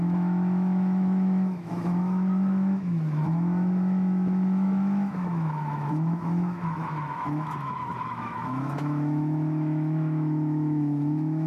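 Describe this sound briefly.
Car engine under hard driving, heard from inside the cabin, its note rising and falling as the throttle is worked on and off through the corners, with tyre squeal from drifting at times.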